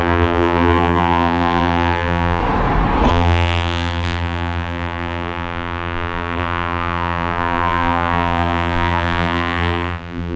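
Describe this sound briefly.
City street traffic: cars and heavier vehicles passing close by, the noise swelling and easing as they go.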